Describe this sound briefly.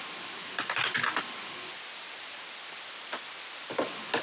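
Computer keyboard typing in short bursts of quick keystrokes.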